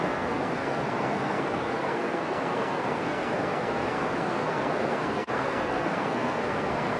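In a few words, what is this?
rain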